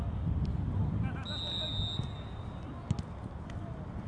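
Outdoor football match sound: players' distant shouts over a low rumble of wind on the microphone, a short steady high whistle about one and a half seconds in, and a single sharp knock just after three seconds.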